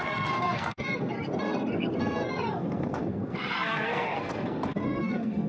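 High-pitched girls' voices chanting and shouting, like a softball team's cheers from the dugout, with an abrupt cut about half a second in.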